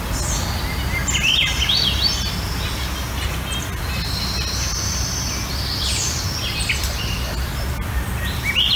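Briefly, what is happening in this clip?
Small songbirds singing faintly.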